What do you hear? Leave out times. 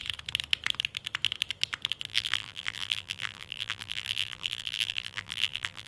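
Typing on a SingaKBD Unikorn R2.2 custom 60% mechanical keyboard with lubed PrimeKB Alpaca linear switches on 70 g springs, a carbon fibre plate and GMK keycaps.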